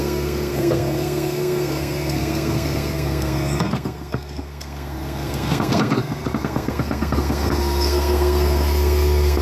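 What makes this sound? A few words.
track loader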